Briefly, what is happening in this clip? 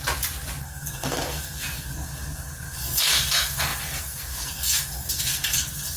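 Scattered clicks, taps and knocks of kitchen handling over a low steady hum: a plastic-wrapped soy chorizo is handled and a knife is fetched from the counter.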